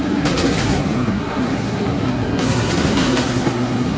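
Double-stack container train's loaded well cars rolling past close by, a steady rumble of steel wheels on the rails with scattered clicks.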